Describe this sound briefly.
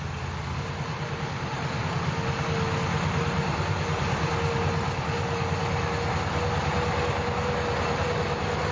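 Water tanker truck's diesel engine running as it drives slowly, with a steady low rumble, a thin steady whine above it, and a hiss of water spraying from its rear spray bar onto the gravel road.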